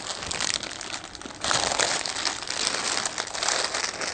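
Rustling and clicking handling noise as necklace sets are picked up and shown, louder for about a second and a half starting about one and a half seconds in.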